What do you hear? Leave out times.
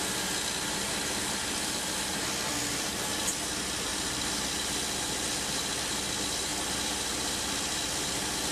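Diesel engine of a Liebherr R 950 Demolition excavator running steadily.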